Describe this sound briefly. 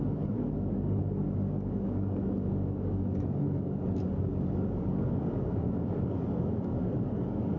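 An Antonov An-22's four Kuznetsov NK-12 turboprops with contra-rotating propellers, heard inside the cockpit: a loud, steady drone with a low hum held at several fixed pitches.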